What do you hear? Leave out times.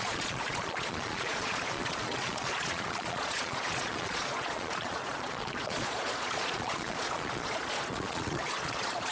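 Water rushing and splashing along the hull of a Beneteau First 20 sailboat under way, with wind on the microphone.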